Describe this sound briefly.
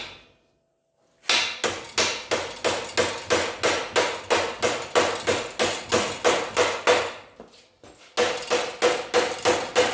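A hand hammer beating the edge of an 18-gauge steel sheet clamped over an I-beam, folding the lip up to a right angle.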